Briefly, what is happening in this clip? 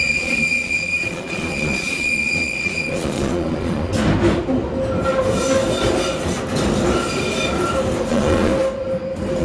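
London Underground Northern line train pulling into the platform.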